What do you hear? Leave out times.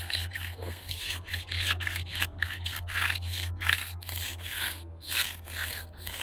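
Hand concrete edger scraping back and forth along the edge of a freshly poured slab, rounding the edge off.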